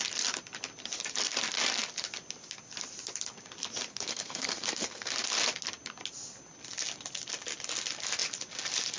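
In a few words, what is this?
plastic packaging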